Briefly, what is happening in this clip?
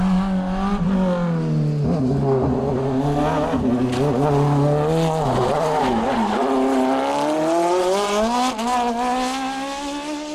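Competition car engines running hard, the pitch climbing and dropping with gear changes and braking.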